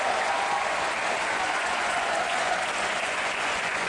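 Arena crowd applauding steadily, with some voices cheering, at the end of a badminton rally.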